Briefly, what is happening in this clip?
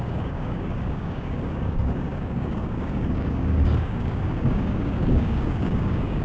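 Yamaha FZ25 motorcycle at road speed: its single-cylinder engine runs steadily under wind rushing over the camera microphone.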